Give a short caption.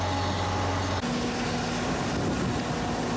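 Engine running steadily with a low, even hum.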